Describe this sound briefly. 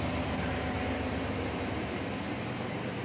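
MR-class diesel multiple unit under way: its diesel engine drones steadily under the rumble of the wheels on the track.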